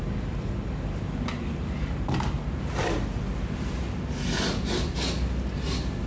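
A paper instant-noodle cup set down on a cork coaster with a light knock a little over two seconds in, then a paper tissue rubbed over the face and several short sniffs, a nose running from chili heat.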